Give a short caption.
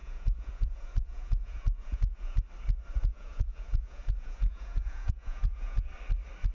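A runner's footfalls jolting the camera they carry.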